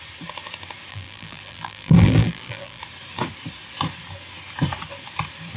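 Typing on a computer keyboard: a run of separate keystroke clicks, with one much louder knock about two seconds in.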